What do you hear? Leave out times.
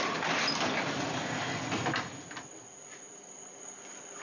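A sectional garage door pushed up by hand.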